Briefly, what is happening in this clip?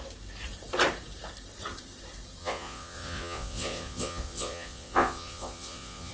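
A spatula stirring and scraping a thick curd-and-tomato masala in a non-stick kadai, with irregular clicks of the spatula against the pan.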